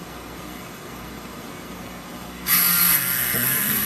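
Cartridge tattoo machine fitted with a 13RM needle switched on about two-thirds of the way in, starting with a sudden high electric buzz that is loudest for a moment and then settles into a steady run.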